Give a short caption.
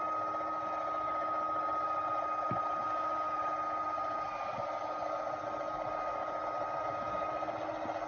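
Litter-Robot Open Air self-cleaning litter box running its cleaning cycle: the electric drive motor turning the litter globe with a steady whine over a lower hum, and a few faint ticks.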